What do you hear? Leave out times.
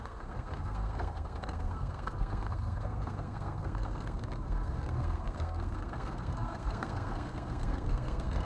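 Car cabin noise while driving in rain: a steady low road and engine rumble, with rain hitting the roof and windows as faint scattered ticks.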